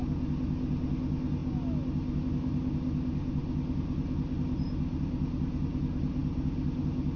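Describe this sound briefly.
Steady low hum of an idling vehicle engine.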